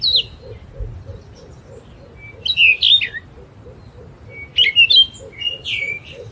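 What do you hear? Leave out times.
Birdsong.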